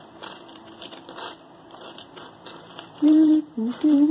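Small earrings clicking and rustling as they are sifted through in a pile. About three seconds in, a woman starts humming a few held notes, which is louder than the rattling.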